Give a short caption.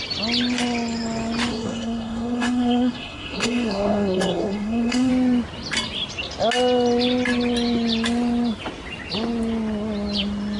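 A hoe striking into garden soil in short, scattered knocks, with small birds chirping.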